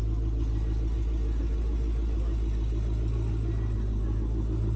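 Dodge Challenger engine idling with a loud, steady low rumble as the car creeps slowly past.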